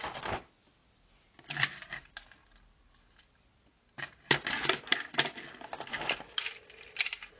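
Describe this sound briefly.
Plastic parts of a snap-together Testors B-17 model kit being handled and pressed together near a clear plastic blister tray: clusters of small clicks, rattles and crinkles with quieter pauses between.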